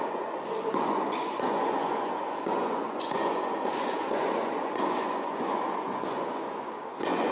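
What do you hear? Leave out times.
Tennis rally on an indoor hard court.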